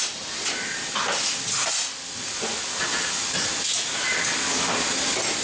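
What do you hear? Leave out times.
Sencorp thermoformer running: irregular metallic clanks and knocks from its moving forming station and sheet-transport rails over a steady hiss of air.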